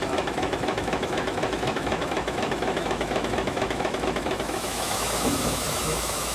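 Small steam barring engine on a large triple-expansion pumping engine running with a fast, even chuff. About two-thirds of the way in, a loud steam hiss swells up and covers it.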